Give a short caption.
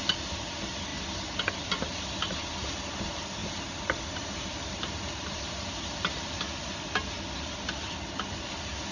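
Sliced mushrooms frying with garlic, onion and green olives in olive oil in a stainless steel stockpot: a steady sizzle.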